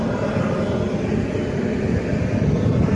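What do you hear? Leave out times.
Koleje Śląskie Pesa Elf electric multiple unit running along the platform, with wheel rumble and motor noise.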